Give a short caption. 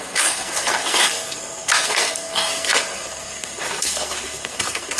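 An egrek harvesting sickle (Palm King Long Ultra) on a long pole is hooked into an oil palm's crown and pulled to cut through a fruit bunch's fibrous stalk and frond bases.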